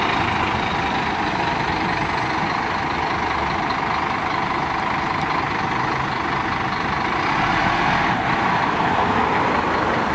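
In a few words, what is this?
bus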